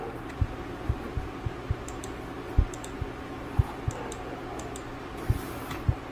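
Irregular soft thumps and light clicks of someone stepping and shuffling on a plastic carbon floor-heating film laid over a trailer floor, as the film is worked loose for removal.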